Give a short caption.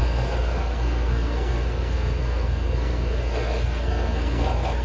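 Steady low rumble with an even hiss of background noise.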